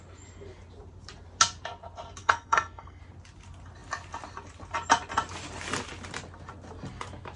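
Irregular small clicks and knocks of a toggle switch and its fittings being handled and pushed into place in the coffee grinder's metal housing, with a short scraping rustle about five and a half seconds in.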